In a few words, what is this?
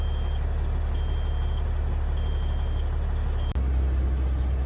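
truck engine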